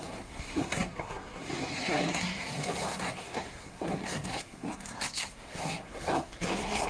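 Chopped cabbage and carrot being handled by hand in an enamel bowl: a moist rustling and crunching in irregular strokes.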